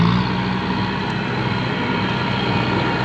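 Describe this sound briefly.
Kubota farm tractor's diesel engine running under load while pushing through brush.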